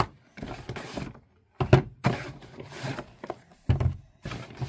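Small cardboard boxes being set down on a table one after another: several light thunks with rustling between them.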